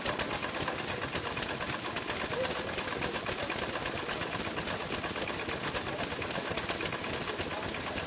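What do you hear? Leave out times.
Several vintage Japanese stationary kerosene engines running together, their firing and open-crank clatter merging into a steady, rapid stream of pops and clicks.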